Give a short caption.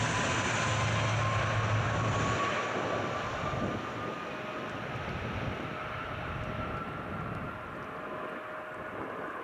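Japan Air Commuter ATR 42-600 twin-turboprop airliner taking off.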